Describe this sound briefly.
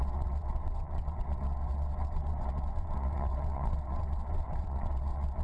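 Steady wind and road noise from riding a bicycle at speed: a constant deep rumble of wind on the microphone with a hiss of tyres on the road.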